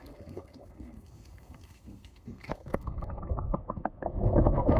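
Muffled water noise picked up by a camera that goes underwater in a swimming pool on a vacuum pole. It is quiet at first, then a quick run of clicks and knocks about two and a half seconds in, swelling into a louder muffled rumble near the end.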